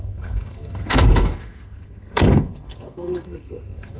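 Two heavy thumps about a second apart, the louder first, as someone climbs out of a truck cab: the metal cab door being swung and shut.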